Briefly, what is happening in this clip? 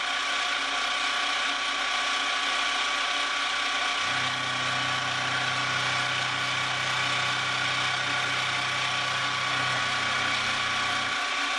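Milling machine running with a steady whine made of several tones.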